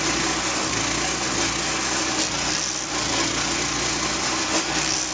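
Forest King stump grinder running steadily under load, its engine driving the cutting wheel as it grinds into a black walnut stump, with a hiss of wood chips that swells twice, about halfway through and near the end.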